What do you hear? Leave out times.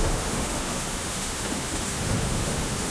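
Steady rain with thunder.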